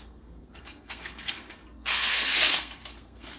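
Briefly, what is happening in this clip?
Freshly whetstone-sharpened kitchen knife slicing through a hanging sheet of magazine paper: about five short, hissing cuts.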